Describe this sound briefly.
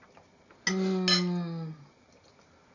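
A person's voice making two non-word sounds: a brief hum that rises and falls in pitch.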